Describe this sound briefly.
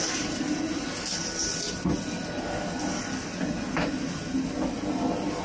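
Bagless cylinder vacuum cleaner switched on and running steadily, its high motor whine coming up just as it starts.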